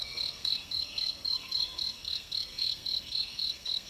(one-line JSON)
{"title": "草湳溼地, 埔里鎮桃米里, Taiwan - Sound of insects", "date": "2016-07-13 05:05:00", "description": "early morning, Sound of insects, birds sound\nZoom H2n MS+XY", "latitude": "23.95", "longitude": "120.91", "altitude": "584", "timezone": "Asia/Taipei"}